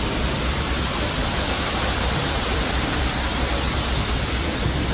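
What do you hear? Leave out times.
Steady rushing noise with a flickering low rumble: wind buffeting the microphone on an open ship's deck, mixed with the splash of water pouring from splash-pad fountains.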